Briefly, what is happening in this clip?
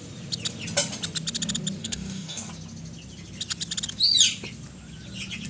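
Pelatuk beras, a small woodpecker, calling: quick runs of short, high chips and rattles.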